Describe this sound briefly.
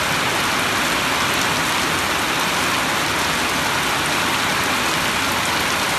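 Heavy rain falling steadily in a constant hiss.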